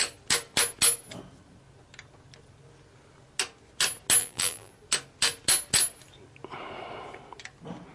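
Hammer tapping a steel socket held on the valve spring retainers of an engine's cylinder head: five quick, sharp metallic taps, a pause, then eight more. The valves are being struck to loosen the collets so they are not seized before the valve stem seals are changed.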